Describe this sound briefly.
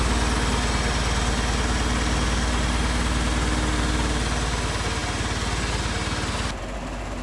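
Forklift engine running steadily under lifting work, its level and tone jumping abruptly several times, with a couple of light metal clanks.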